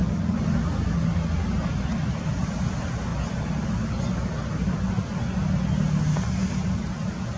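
A low, steady engine-like rumble with a faint hum, swelling slightly a couple of times, like a motor vehicle running at a distance.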